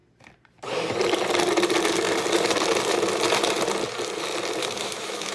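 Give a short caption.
Hamilton Beach personal blender: a few light clicks as the jar is seated and pressed down.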